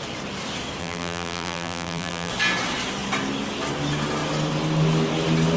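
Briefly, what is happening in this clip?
Steady sizzling hiss of food frying.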